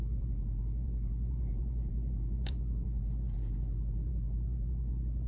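Steady low rumble of an idling vehicle engine, with one sharp click about two and a half seconds in.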